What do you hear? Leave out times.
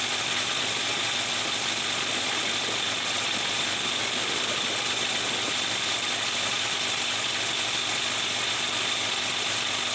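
Yamaha FZR sportbike's inline-four engine, heard from on the bike.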